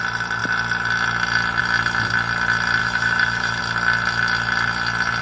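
Vacuum pump running steadily with a constant hum and a steady high whine, holding a vacuum chamber close to full vacuum. It is kept running because the chamber lid's seal leaks slightly.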